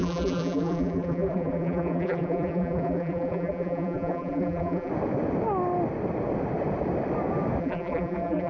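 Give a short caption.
Salat Dai waterfall rushing, a loud, steady wash of falling water.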